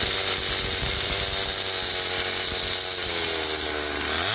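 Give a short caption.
Stihl chainsaw running under load while its bar shaves the sides of a log.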